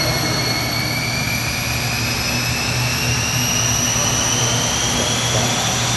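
Fancy Foam Mini Elipse indoor foam RC plane in flight, its small electric motor and propeller giving a steady high-pitched whine. The pitch rises slowly from about one and a half seconds in.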